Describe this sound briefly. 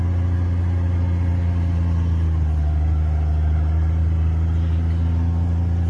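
Nissan Safari 4WD's engine running steadily at low revs, its pitch shifting slightly a couple of times.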